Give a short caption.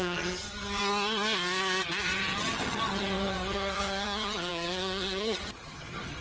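Motor noise from a high-speed chase: an FPV racing quad's electric motors and a motocross bike's engine, the pitch rising and falling over and over with the throttle, with a few brief dips.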